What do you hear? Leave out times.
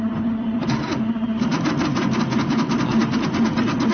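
Stepper motors of a PancakeBot delta-arm food printer whirring as the arms pipe batter.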